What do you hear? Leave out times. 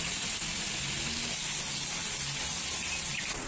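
Steady hiss with faint scattered crackles, like food sizzling.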